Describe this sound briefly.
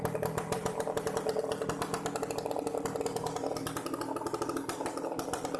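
Makita E2835 two-stroke chainsaw engine running with no bar or chain fitted.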